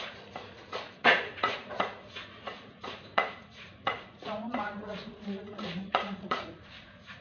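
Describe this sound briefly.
Wooden spatula and hand stirring and scraping a crumbly semolina laddu mixture in a nonstick pan, giving irregular clicks, scrapes and knocks against the pan.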